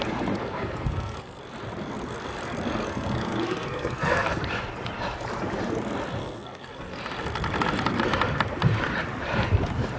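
Spinning reel being cranked and clicking under the load of a hooked tuna, over steady boat and wind noise.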